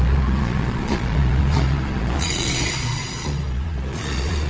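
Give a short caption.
CrossCountry Class 221 Voyager diesel-electric train pulling away.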